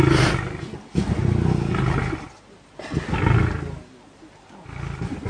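Lions growling over a fresh zebra kill, in four low, rumbling bouts of about a second each with short pauses between.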